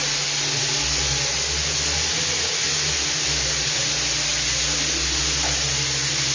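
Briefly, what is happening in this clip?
A small electric motor runs with a loud, steady hissing whir over a low hum.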